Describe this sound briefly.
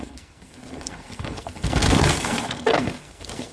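Mountain bike tyres crunching and skidding over a dirt and leaf-litter trail, with the bike clattering over roots and bumps in irregular bursts.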